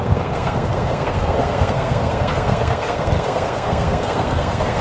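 Beilhack rotary snowplow rolling along the track with its engine running, a steady low rumble.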